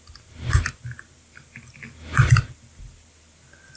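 Two short clicks from computer input, about a second and a half apart, over near silence: keys or a mouse button used to run code.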